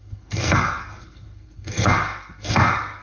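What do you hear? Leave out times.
Kitchen knocks from preparing purple onion.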